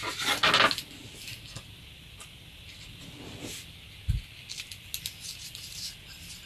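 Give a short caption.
Canvas bag fabric and wrapped contents rustling and rubbing in irregular bursts as they are handled and pulled out, with a few sharp clicks along the way.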